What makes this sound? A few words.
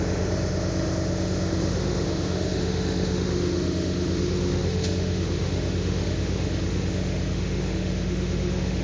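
lawn mower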